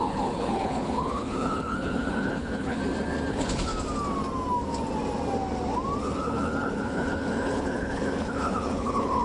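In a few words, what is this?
siren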